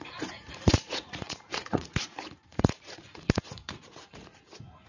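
Slime being squeezed and stretched in the hands, giving a string of sharp, wet pops and crackles, some in quick pairs.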